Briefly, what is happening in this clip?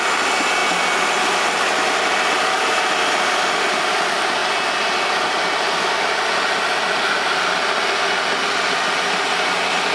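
Tracked drainage-tile plow's diesel engine running steadily as it pulls the plow through the soil, laying plastic field tile.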